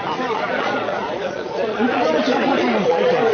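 Several people talking at once in the background, an overlapping chatter of voices with no single clear speaker.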